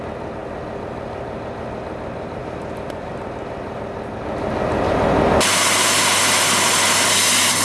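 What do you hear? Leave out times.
Ultra-high-pressure water-jetting pump unit running steadily.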